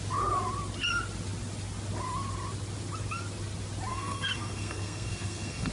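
A four-week-old Bengal kitten mewing faintly: about five short, high little calls, some rising into a chirp.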